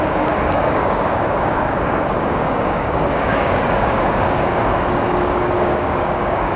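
Steady, loud jet engine noise from a twin-engine airliner moving along the runway.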